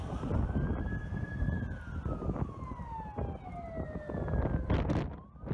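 Emergency vehicle siren wailing once, rising to a peak about half a second in and then falling slowly over the next few seconds. Strong wind rumbling on the microphone runs underneath it.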